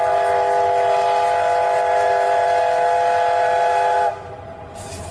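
A train whistle sounding one long, steady chord of several tones, which cuts off suddenly about three and a half seconds in. Near the end, quieter scrubbing begins as the muddy toy is brushed.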